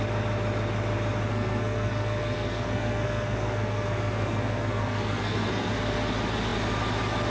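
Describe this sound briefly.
Trenitalia Minuetto diesel multiple unit standing with its diesel engines idling: a steady low hum with a few faint steady tones above it.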